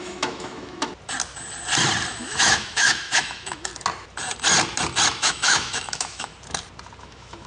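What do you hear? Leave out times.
Hand work on electrical conduit and wiring: metal parts and hand tools clicking and knocking.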